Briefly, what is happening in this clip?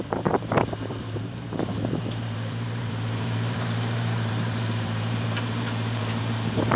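JCB 8016 CTS mini excavator's diesel engine running steadily as the machine tracks and moves its arm.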